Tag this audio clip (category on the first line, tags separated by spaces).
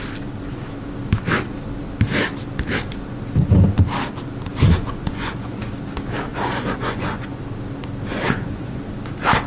Sound effects > Objects / House appliances
writing notebook pen